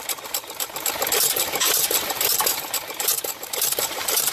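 Antique stationary gas engine running under belt load, with a fast mechanical clatter and louder beats recurring about every half second to second.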